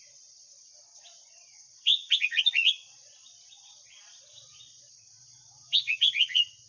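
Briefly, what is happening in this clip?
Red-whiskered bulbul singing: seven short phrases of quick whistled notes, each falling in pitch, over a steady high hiss.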